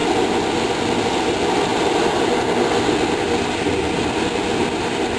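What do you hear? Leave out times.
A Hago siphon-nozzle oil burner firing on the bench. Compressed air atomises the oil and the flame burns with a steady rushing noise.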